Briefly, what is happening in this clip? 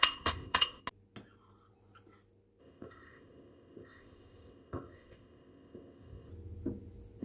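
A metal spoon working flour in ceramic bowls.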